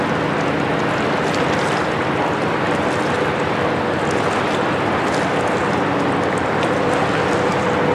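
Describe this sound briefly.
A large 10,000-TEU container ship passing close at slow harbour speed.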